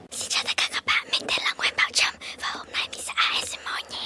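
ASMR whispering close into a foam-covered microphone: a steady run of soft, breathy whispered syllables, starting about a third of a second in.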